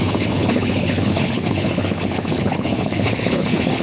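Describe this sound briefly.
Passenger train running steadily at speed, heard from an open coach window: an even rumble of wheels on the rails with the rush of passing air.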